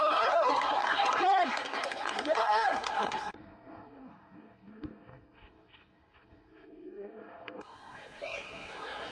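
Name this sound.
shouting voices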